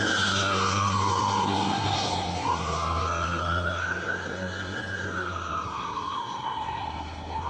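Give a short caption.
Fire engine's diesel engine running and pulling away.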